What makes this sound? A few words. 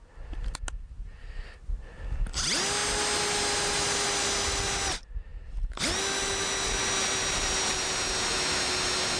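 cordless drill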